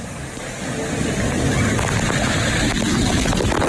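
An artificial waterfall pouring down onto a phone filming from a tube, the falling water rushing and splashing, with many drops striking the phone right at the microphone. It grows louder from about a second in and is loudest near the end.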